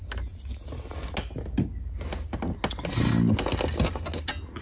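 Scattered light clicks and taps of small screws and plastic parts being handled while a Big Mouth Billy Bass singing fish is taken apart. A short low hum-like sound comes just past three seconds in, and the sharpest click about four seconds in.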